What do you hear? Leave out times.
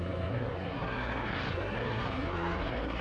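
Steady low engine-like rumble that grows gradually louder.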